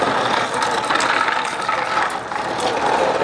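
A small plastic wheeled toy pushed across paving stones, its wheels rattling in a dense, continuous clatter of clicks.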